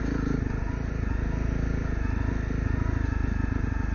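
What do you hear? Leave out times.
2018 Honda CRF250L's single-cylinder four-stroke engine running under way on the ride.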